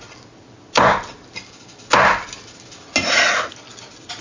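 Knife chopping through steamed chicken onto a cutting board: two sharp chops about a second apart, then a brief scrape just past the middle.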